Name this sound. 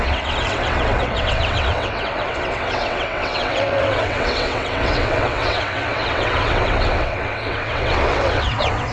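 chicken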